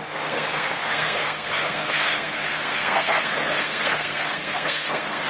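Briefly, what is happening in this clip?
Electric pressure washer spraying a high-pressure jet of water against a vehicle: a loud, steady hiss with a steady hum beneath.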